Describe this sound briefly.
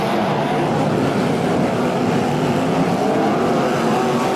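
Engines of several demolition derby cars running and revving together, a loud, continuous mix of overlapping engine notes that rise and fall.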